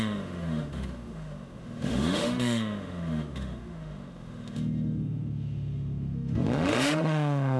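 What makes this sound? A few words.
car exhaust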